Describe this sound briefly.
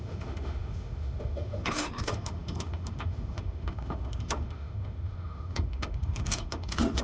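Sesamee combination padlock being worked by hand: many small clicks as its number wheels are turned.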